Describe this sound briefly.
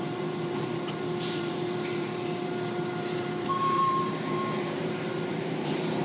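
Automatic car wash machinery running: a steady mechanical drone with a constant hum and scattered clicks and knocks.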